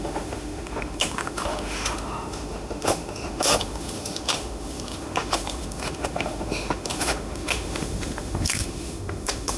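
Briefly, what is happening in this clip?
Close-miked mukbang eating sounds: a person chewing and biting into saucy street food with her fingers, with scattered crunches and wet mouth clicks.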